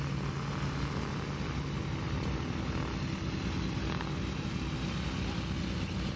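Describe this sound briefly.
A Sopwith 1½ Strutter replica biplane's piston engine and propeller running at full power on its takeoff run.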